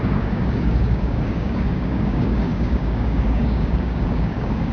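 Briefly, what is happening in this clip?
Steady low rumble of urban background noise.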